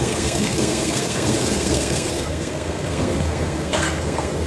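A ladle stirring and lifting cabbage in a large aluminium pot of napa cabbage soup, the broth splashing and trickling back into the pot, with a sharp knock about four seconds in.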